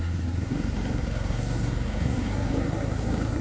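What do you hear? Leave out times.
Four-wheeler (ATV) engine running steadily under way.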